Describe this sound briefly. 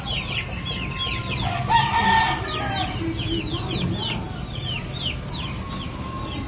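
Birds chirping in quick, repeated downward-sliding notes.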